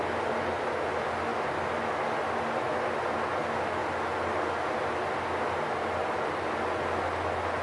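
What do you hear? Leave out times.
Mitsubishi traction elevator car travelling down.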